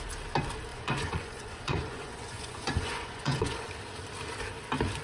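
Wooden spoon stirring shrimp and vegetables in a stainless steel pot, with irregular knocks of the spoon against the pot about every half second to second, over a steady sizzle of frying.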